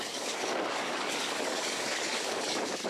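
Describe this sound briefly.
An Amtrak passenger train running past: a steady rush and rattle of wheels on rail.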